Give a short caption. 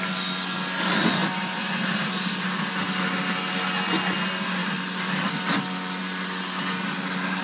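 Yeedi Vac 2 Pro robot vacuum running on a hardwood floor, a steady motor and brush hum with a few constant whining tones.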